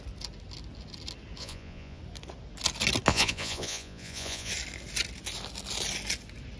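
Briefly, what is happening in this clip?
A cat eating from the ground among dry leaves.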